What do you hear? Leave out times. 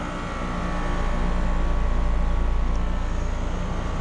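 American Standard Silver Series heat pump outdoor units running in their defrost cycle with a steady hum.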